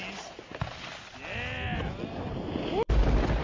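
Snowboard sliding over snow, with voices in the background. About three seconds in it cuts off suddenly into a deep rumbling boom from an intro logo sting.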